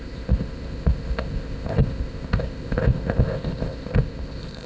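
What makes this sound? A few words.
knocking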